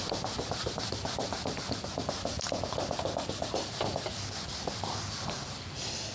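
Cloth wiping a whiteboard: a run of faint rubbing strokes, about four a second, that thins out after about four seconds.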